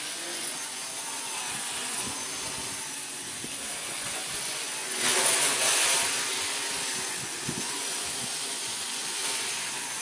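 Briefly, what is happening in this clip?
Home-built tricopter's three brushless electric motors and propellers buzzing in flight, their pitch wavering as the flight controller corrects.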